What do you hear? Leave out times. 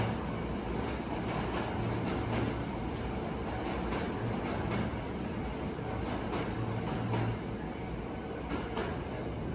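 Electric commuter train moving through an underground station: a steady rumble, with the wheels clicking and knocking over rail joints.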